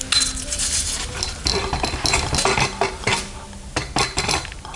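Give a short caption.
Metal hand tools clinking and clattering as they are handled and set down, a quick irregular run of knocks and clinks over a steady low hum.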